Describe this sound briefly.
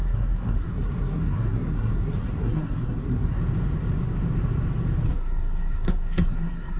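Heavy goods lorry running at low speed, a steady low rumble of its diesel engine and tyres.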